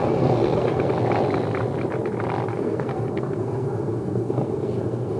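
A row of trail motorcycles running together at idle: a steady, dense low rumble.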